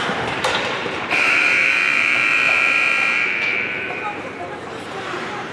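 An ice rink's buzzer sounds suddenly about a second in. It holds loud and steady for about two seconds, then dies away in the arena's echo, marking a stop in play. Voices carry faintly in the background.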